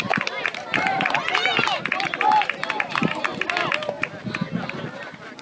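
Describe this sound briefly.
Spectators talking.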